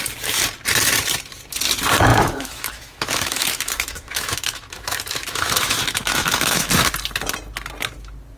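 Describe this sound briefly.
Plastic wrappers of frozen mozzarella hot dogs crinkling as they are handled.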